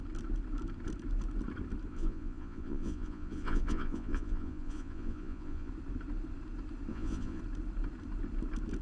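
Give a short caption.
Subaru Baja driving on a gravel road, heard from its roof rack: a steady low rumble of tyres and wind, with scattered sharp clicks and rattles throughout.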